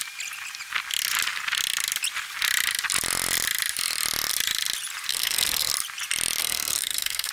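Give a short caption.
Scraping, rattling and clicking from hands and tools working on snow-covered metal roofing sheets.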